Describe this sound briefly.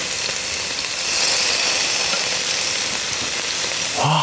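Slices of 1++ grade Korean hanwoo beef sizzling steadily as they are laid on a hot grill grate, with a few light clicks of steel tongs.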